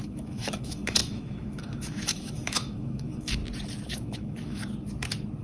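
Thin cardboard trading cards being slid one by one off the front of a hand-held stack and tucked behind it: soft, irregular clicks and rustles of card edges, over a faint low hum.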